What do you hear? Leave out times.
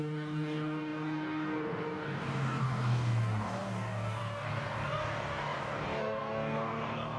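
Several cars passing one after another through a corner, their engines accelerating and lifting off so that the engine notes rise and fall in turn, with two or three cars heard at once.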